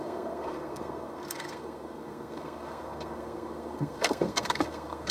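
Clicks and knocks of a just-caught skipjack being handled and unhooked aboard a small fishing boat: a quick run of clicks about four seconds in, then a louder clatter a second later, over a faint steady hum.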